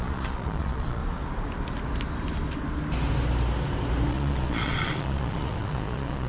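Steady low outdoor rumble, with a few faint short scrapes and taps as a brush works liquid roof sealant around a skylight's base; one brighter scrape about four and a half seconds in.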